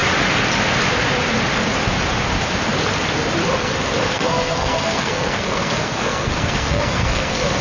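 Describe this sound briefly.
Steady hiss of falling rain.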